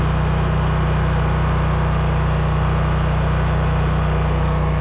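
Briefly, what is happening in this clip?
Scag Tiger Cat zero-turn mower's Kawasaki engine running under load as the 61-inch deck cuts grass.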